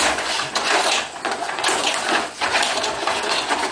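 Rod table hockey game in fast play: a busy clatter of rods sliding and twisting in the frame and plastic players clacking against the puck and the boards.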